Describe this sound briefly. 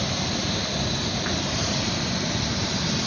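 Large fog machine with a fan turbine running at half power, blasting fog out in a loud, steady rush of air.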